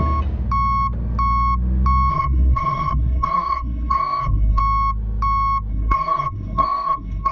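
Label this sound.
backup alarm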